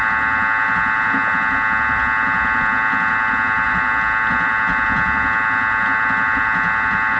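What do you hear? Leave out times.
Thermomix TM5 motor running steadily at speed 5, its blades mixing thick chocolate cake batter: a steady high whine over a low churning rumble.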